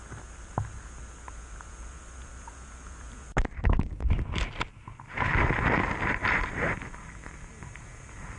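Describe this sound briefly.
Underwater sound picked up through a GoPro's waterproof housing: faint scattered ticks.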